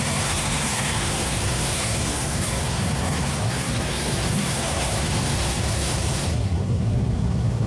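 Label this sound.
steam engine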